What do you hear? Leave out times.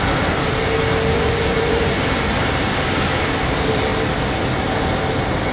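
Steady industrial machine noise with a low hum and a whine that fades in and out, as of air-driven conveying and factory machinery running.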